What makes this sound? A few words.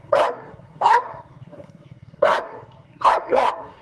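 dog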